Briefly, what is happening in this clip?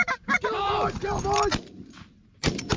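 Canada geese honking.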